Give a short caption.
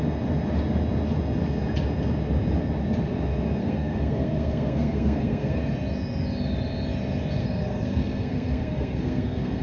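Running noise heard inside a moving SMRT C151 metro train carriage: a steady, even rumble of wheels on rail and running gear.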